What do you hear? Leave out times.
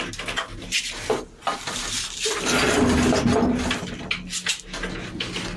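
Hands working an aluminium sliding-door track into alignment: irregular small taps, clicks and rubbing of metal.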